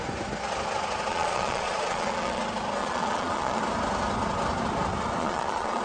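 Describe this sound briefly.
Engine on a fishing boat running steadily.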